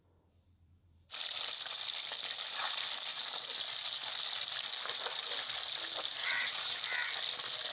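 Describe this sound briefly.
Fish pieces frying in hot oil in a karahi.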